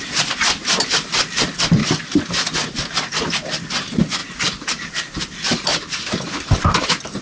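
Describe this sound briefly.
Horses in a stable: a steady run of quick, sharp clicks and knocks.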